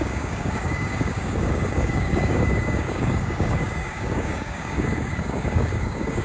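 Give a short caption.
Case IH 8250 Axial-Flow combine on tracks running under load while harvesting corn: a loud, steady engine and threshing drone with a constant high whine.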